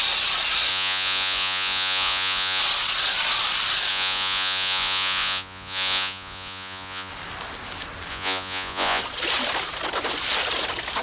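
Hand-cranked ice auger boring through lake ice, its blades cutting with a loud steady grinding hiss. The hiss stops abruptly about five and a half seconds in, followed by irregular scrapes and knocks as the auger is worked in the slushy hole.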